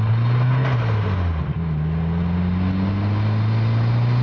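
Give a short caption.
Nissan S13 Silvia's turbocharged SR20DET four-cylinder revving up and down while drifting.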